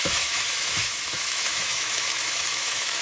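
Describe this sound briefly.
Chicken and onion sizzling in a frying pan while being stirred, the slotted spatula clicking and scraping against the pan a few times.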